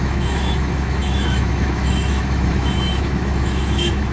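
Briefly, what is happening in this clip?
Diesel engines of a JCB 3DX Super backhoe loader and a road roller running under load as they move slowly uphill, the backhoe helping the roller.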